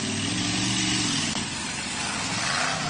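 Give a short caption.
Lifted four-wheel-drive trucks' engines revving hard through a mud pit, the pitch climbing, holding and dropping again and again as the throttle is worked.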